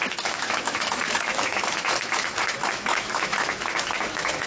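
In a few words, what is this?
applause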